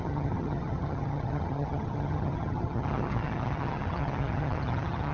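GB Railfreight Class 66 diesel locomotive, its two-stroke V12 engine running as it approaches slowly with a train in tow: a steady low rumble.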